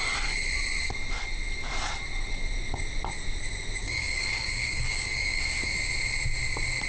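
Insects buzzing steadily in a high, continuous drone that dips quieter about a second in and swells back about four seconds in. Faint scattered clicks from the stone roller and hands on the grinding stone.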